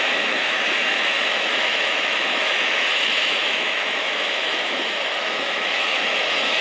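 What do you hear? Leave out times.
Airbus A320-211 airliner's CFM56 turbofan engines running at taxi power as the jet rolls past: a steady jet whine over a rushing hiss.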